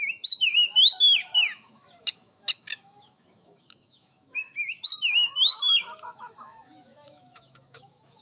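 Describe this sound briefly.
Oriental magpie-robin (kacer) singing.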